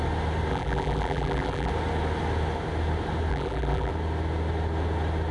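Cessna 172 Skyhawk's piston engine and propeller droning steadily in flight, heard through the cockpit intercom, with a slight dip in level about three seconds in.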